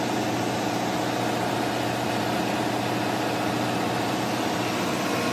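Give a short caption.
Steady drone of running machinery in a ship's engine room: an engine hum holding a few constant tones over a wash of mechanical noise.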